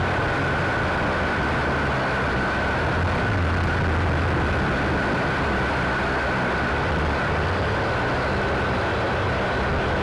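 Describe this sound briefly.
Quadcopter's electric motors and propellers, heard close up from its onboard camera: a loud, steady buzz with a constant high whine, over a rushing, fluctuating low rumble of air.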